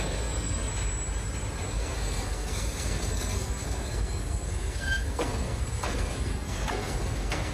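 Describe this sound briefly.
Norfolk Southern freight train of tank cars rolling slowly past: a steady low rumble with scattered wheel clicks and clanks.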